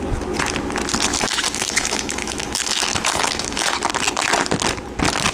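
Foil trading-card pack wrapper being torn open and crinkled by hand: a dense run of crackling that starts about half a second in.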